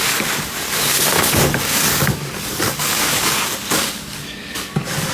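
Plastic bubble wrap rustling and crackling as a solar panel is slid out of it. A few sharp knocks come as the panel is handled on the cardboard, about a third of the way in, halfway and near the end.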